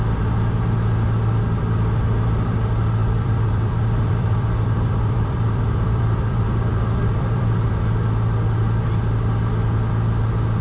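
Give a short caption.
Cessna 152's four-cylinder Lycoming engine and propeller running steadily in flight, a loud drone heard from inside the cockpit.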